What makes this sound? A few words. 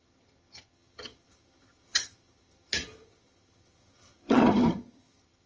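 oil can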